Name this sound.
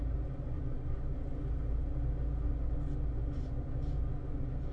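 razor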